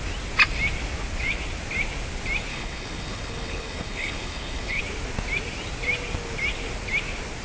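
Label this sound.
woodpecker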